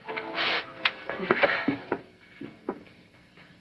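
A few light knocks and some shuffling as two people settle onto metal folding chairs, with a brief low murmur of voice; quiet in the second half.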